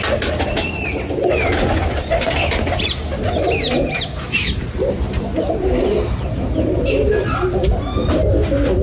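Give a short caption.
A flock of domestic pigeons cooing continuously in a loft, many low burbling coos overlapping. A few sharp knocks cut through.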